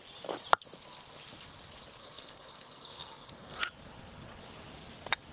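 Frogs croaking in a few short calls over a faint, steady outdoor background.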